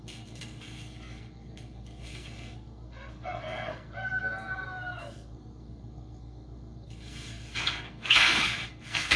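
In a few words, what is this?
rooster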